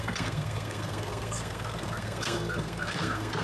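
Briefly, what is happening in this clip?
JCB 3DX backhoe loader's diesel engine running under load as it digs and loads soil.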